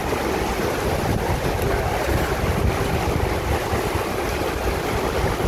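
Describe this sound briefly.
Steady rush of a shallow mountain stream flowing over rocks and rapids, with a couple of faint brief knocks.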